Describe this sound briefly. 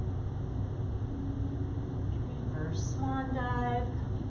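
A steady, loud low machine rumble runs without a break, like a building's heating or ventilation unit running.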